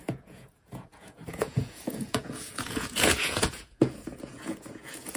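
Clear plastic shrink wrap being torn and peeled off a board game box, crinkling in scattered short rustles, loudest about two and a half seconds in.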